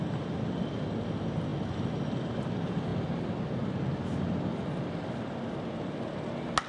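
Steady low outdoor ambient rumble at a baseball practice field, with one sharp crack about six and a half seconds in.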